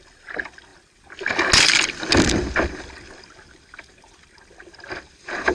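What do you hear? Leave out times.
Kayak being paddled through choppy sea: irregular knocks and splashes of the paddle and of waves slapping the hull over a steady background hiss.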